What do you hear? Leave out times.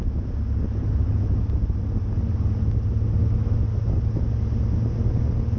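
Kit car's engine and exhaust running as a steady low drone while it drives along, with wind buffeting the microphone.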